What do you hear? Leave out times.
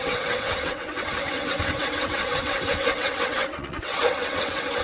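Wood lathe running steadily while a hand-held turning tool cuts the spinning coconut palm wood, a steady motor hum under a rough scraping of the cut, broken by several very short drop-outs.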